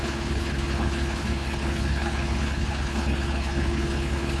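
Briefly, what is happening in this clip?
Fire appliance engines and pumps running steadily, a constant hum with a few held tones over a low rumble.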